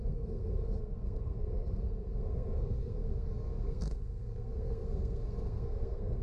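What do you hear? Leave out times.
Steady rumble of wind and tyre noise on a racing road bike's action-camera microphone at race speed.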